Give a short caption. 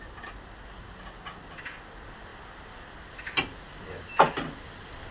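Hand tools working on a Fiat 500's front suspension: scattered sharp metal knocks and clinks.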